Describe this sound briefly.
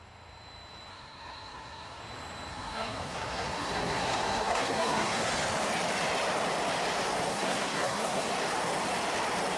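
A passenger train of coaches passing through a station at speed.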